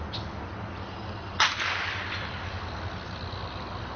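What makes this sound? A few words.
dog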